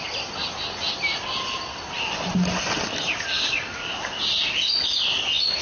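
Birds chirping and calling continuously in the background, with a single dull thump about two and a half seconds in as a baby elephant falls over onto the ground.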